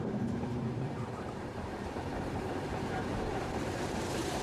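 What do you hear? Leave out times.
A Perley Thomas streetcar running along its track, heard from inside the car: a steady rumble of wheels on rails.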